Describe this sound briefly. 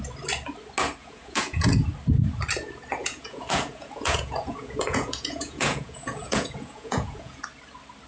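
Thin plastic food-container lids being pressed and snapped onto plastic tubs: an irregular run of sharp clicks and crackles, with a few soft low thumps.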